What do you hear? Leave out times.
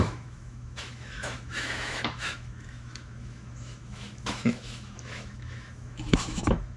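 Scattered small clicks and knocks of hands working on a plastic car key shell while gluing its transponder chip in place.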